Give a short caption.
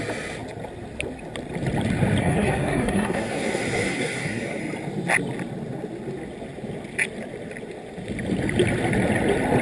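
Scuba regulator breathing recorded underwater.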